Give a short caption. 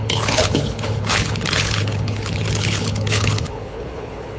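Instant-noodle cooking: plastic packets crinkling and being torn open in several spells, with crackling and bubbling from a pot of noodles in boiling water and a steady low hum underneath.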